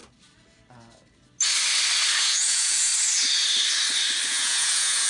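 Compressed air hissing steadily out of a Hibar 4F2C pneumatic filling machine. It starts suddenly about one and a half seconds in. The air is escaping because the air supply is still connected while the machine's top part is being taken off.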